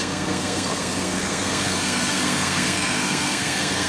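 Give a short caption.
Motor-driven grinding wheel running with a steady hum while the edge of a steel chef knife is ground against it, a hissing scrape that swells and eases as the blade is pressed and drawn along the wheel.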